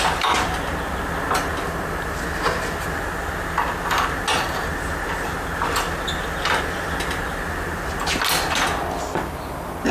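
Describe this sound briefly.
Hydraulic bottle jack on a shop press being pumped by hand.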